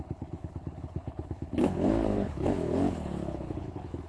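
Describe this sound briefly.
Dirt bike engine working along a rough trail.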